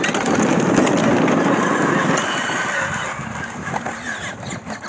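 Power Wheels ride-on toy buggy, running on an 18 V Ryobi battery, driving off: its electric drive motors and gearboxes whir and its plastic wheels roll over grass and dry leaves. It starts suddenly, is loudest about a second in, then fades steadily as the buggy moves away.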